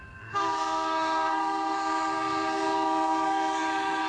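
Train air horn sounding one long chord of several notes, starting suddenly about half a second in and held for about four seconds.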